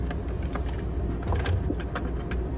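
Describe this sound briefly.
Scattered light clicks and rattles of a Norcold RV fridge's thermistor wire and its plastic clip being handled and worked loose at the metal cooling fins.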